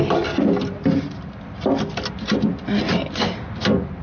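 Plywood board knocking and scraping against the compartment as it is pushed and worked into a tight fit: a series of irregular wooden knocks with rubbing in between.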